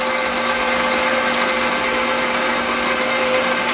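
KitchenAid Professional bowl-lift stand mixer running steadily on speed 2, its motor humming as the dough hook works flour, water and yeast into a stiff dough.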